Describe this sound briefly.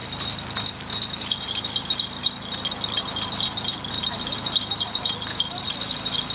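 Metal takoyaki picks clicking and scraping against the iron wells of a takoyaki griddle as the balls are turned: a rapid, continuous clinking with a high ringing edge, over a steady low hum.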